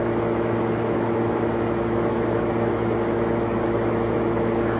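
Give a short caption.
Small portable electric fan running at a steady speed: an even rush of air with a steady hum of several tones over it, kind of loud.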